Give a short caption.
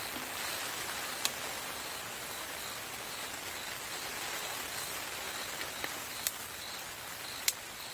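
Steady heavy rain falling.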